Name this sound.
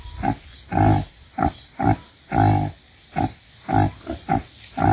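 pig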